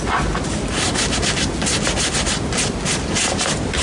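Flat paintbrush loaded with acrylic paint rubbing across paper, a faint run of short, scratchy back-and-forth strokes.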